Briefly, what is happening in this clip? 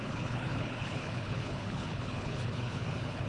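A steady low hum of workshop background noise, with a few faint clicks of metal parts being handled as the power steering pump is worked loose.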